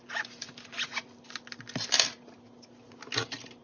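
A series of short, scratchy rustles and clicks of things being handled, irregularly spaced and loudest a little past halfway, over a faint steady hum.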